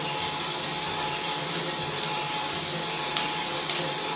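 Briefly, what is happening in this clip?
Kaldi Mini coffee roaster running over a butane stove: the steady whir of the motor turning the drum, with a steady whine, over the hiss of the gas burner.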